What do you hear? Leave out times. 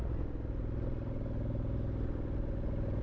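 Honda Africa Twin CRF1100L's parallel-twin engine running under way.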